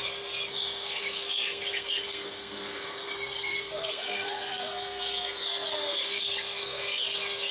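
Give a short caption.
Many small birds chirping and trilling at once, short high chirps overlapping without pause, over a steady hum.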